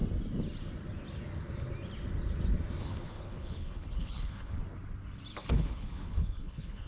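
Low rumbling movement and handling noise from a climber working on a tower, with one sharp knock about five and a half seconds in.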